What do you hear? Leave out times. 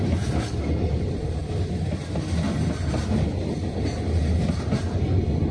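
Freight train rolling past close by, its wheels clattering over the rails, with a dense, loud rumble.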